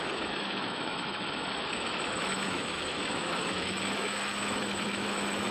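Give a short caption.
Electric motor and propeller of a Bixler-type foam RC plane running steadily in flight, heard from the camera on board.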